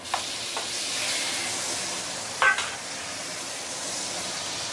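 Raw chicken pieces sizzling steadily as they go into a hot stainless-steel wok of fried onion and fermented soya bean paste. A wooden spatula and the plate knock lightly against the wok, with one sharper knock about two and a half seconds in.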